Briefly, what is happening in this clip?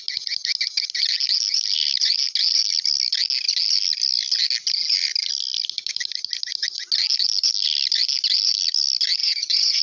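Swiftlet lure call recording played back through a tweeter speaker.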